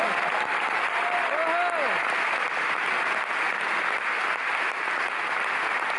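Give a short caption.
Large audience applauding steadily, with a few rising whistles and calls over the clapping.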